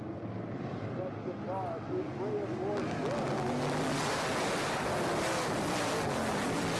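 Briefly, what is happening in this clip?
Several sprint car engines running on a dirt oval, their pitch rising and falling as the cars lap.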